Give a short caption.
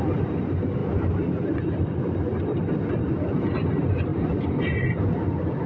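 Steady drone of a jet airliner in flight, engines and airflow heard from inside the passenger cabin.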